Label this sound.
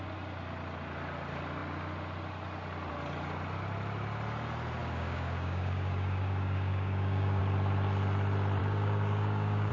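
tractor engine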